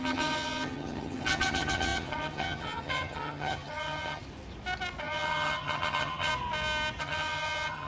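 Cavalry trumpet call played by a mounted trumpeter: runs of short repeated notes broken by longer held notes, ending about eight seconds in.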